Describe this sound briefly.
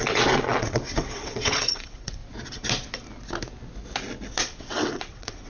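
Paper rustling and crinkling as a small printed paper record sleeve is folded and its crease pressed flat with a metal ruler, with several sharp clicks and taps.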